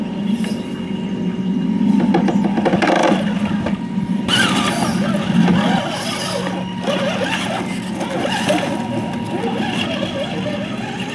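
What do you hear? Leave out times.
Axial SCX10 Honcho RC crawler's electric motor and drivetrain whining in bursts as it drives over stone paving.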